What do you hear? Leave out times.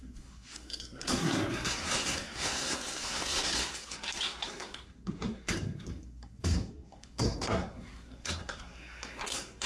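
Metal clinks, clicks and knocks of a chrome tub spout being slid onto a greased copper stub-out and fastened by hand.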